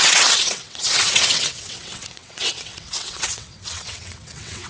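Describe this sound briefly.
Hands rummaging through a worm bin's bedding of dry leaves, shredded paper and castings: irregular rustling and crinkling.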